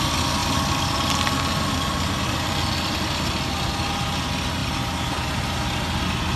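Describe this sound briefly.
A truck engine idling steadily, an even low hum throughout.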